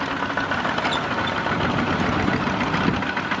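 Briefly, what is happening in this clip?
Several two-wheel walking tractors with Kubota single-cylinder diesel engines running together while pulling trailers: a steady, rapid chugging with a hard diesel knock.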